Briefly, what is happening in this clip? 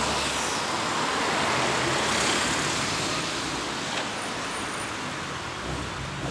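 Several supercar engines running at low revs in slow-moving traffic.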